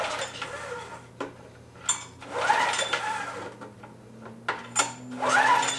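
Recoil starter on a 6 hp Briggs & Stratton engine pulled three times, each pull a brief whirring rush of the rope and flywheel as the engine spins over freely with its spark plug out.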